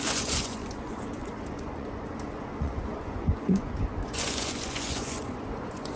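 Bubble wrap crinkling as it is handled, then a few knocks of small essential-oil bottles set down on a desk, the loudest just before three and a half seconds in, then another short burst of crinkling.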